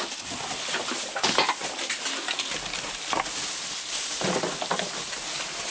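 Rustling plastic trash bags and clattering bottles, cans and other rubbish as it is gathered and bagged by hand, with many small knocks and clinks. It stops abruptly near the end.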